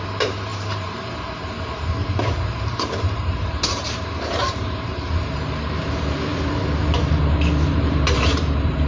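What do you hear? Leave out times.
Metal spatula scraping and knocking against a metal kadai as chicken pieces are stirred and fried, with a steady sizzle underneath.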